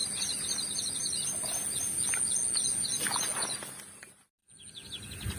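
Birds chirping in quick repeated notes over a steady high-pitched whine. The sound fades out briefly about four seconds in and comes back.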